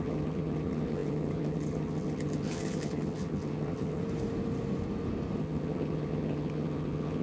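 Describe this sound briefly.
Steady cabin noise inside an Airbus A320 airliner on its landing approach: the engines and rushing air make an even roar, with a steady hum running through it.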